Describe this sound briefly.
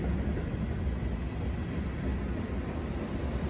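Norfolk Southern freight train passing close by: its diesel locomotives drone while a bell rings steadily.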